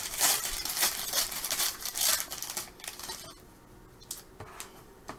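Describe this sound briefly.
Foil wrapper of a hockey card pack being torn open and crinkled, with cards and packaging handled: irregular tearing and rustling throughout, and a couple of soft thumps on the table.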